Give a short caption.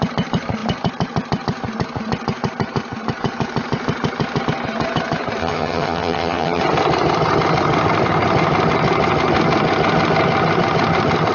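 1945 Lister D single-cylinder petrol stationary engine running steadily, driving a Lucas dynamo by belt, its firing strokes beating in an even, rapid rhythm.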